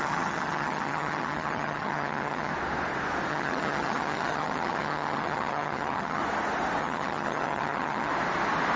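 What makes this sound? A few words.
vehicles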